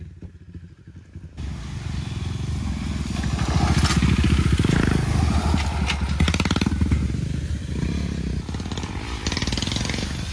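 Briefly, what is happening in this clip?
Off-road motorcycles riding a dirt trail one after another, their engines revving up and easing off as they pass.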